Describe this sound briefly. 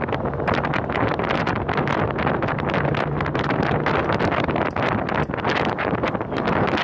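Wind buffeting the microphone over boat engines running.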